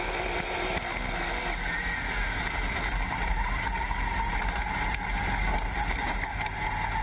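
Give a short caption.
Dirt late model race car's V8 engine at racing speed, heard from inside the cockpit, loud and continuous, its pitch rising and falling through the laps.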